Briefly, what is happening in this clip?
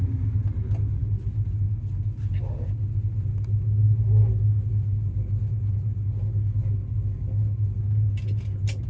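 1969 Ford Mustang engine running at a steady idle, heard from inside the cabin as an even low rumble.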